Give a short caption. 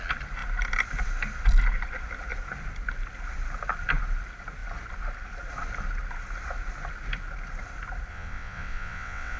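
Water rushing and splashing along the hull of a J/24 sailboat moving fast while heeled, with wind buffeting the microphone. A few short knocks.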